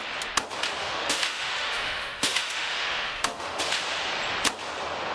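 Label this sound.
handgun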